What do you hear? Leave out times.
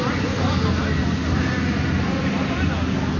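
Outlaw kart engine running steadily at low speed, with crowd voices in the arena mixed in.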